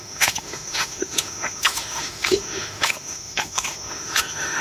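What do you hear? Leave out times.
Eating close to the microphone: irregular sharp clicks and crunches of chewing and handling food, over a steady high-pitched drone of insects such as crickets or cicadas.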